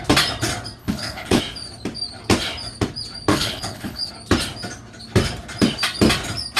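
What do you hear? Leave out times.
Boxing gloves punching a teardrop-shaped heavy bag.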